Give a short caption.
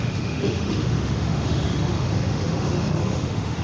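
Busy road traffic at close range: the engines of cars, vans, trucks and motorcycles running and passing in a steady, dense rumble.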